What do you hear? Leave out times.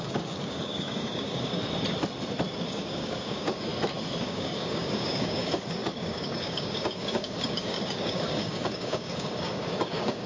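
Narrow-gauge railway carriages rolling along the track, their wheels clicking over the rail joints in a regular rhythm.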